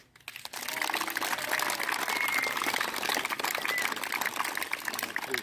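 Applause from a crowd of spectators and lined-up players, many hands clapping at once, starting about half a second in and holding steady.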